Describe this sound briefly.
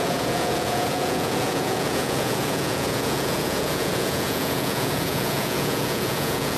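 São Paulo Metro train running through an underground station: a loud, steady rumble.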